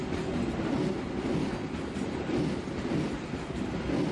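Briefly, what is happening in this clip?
Container freight train's flat wagons rolling past: a steady rumble of steel wheels on the rails with rapid clacking.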